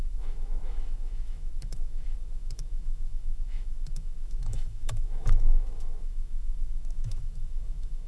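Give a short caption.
Typing on a computer keyboard: irregular runs of keystrokes, over a low steady hum.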